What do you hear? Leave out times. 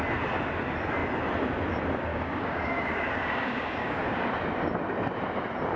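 Double-stack intermodal container cars of a freight train passing close by at speed: a loud, steady noise of steel wheels running on the rails, with the clatter of the cars going by.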